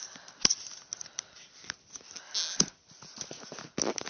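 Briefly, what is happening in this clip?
Handling noise from a phone held close to its microphone: fingers rubbing and brushing on it, with sharp clicks and knocks.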